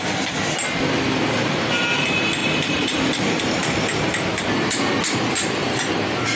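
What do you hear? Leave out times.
Hammer tapping steel transformer laminations tight into the core stack of a battery-charger transformer.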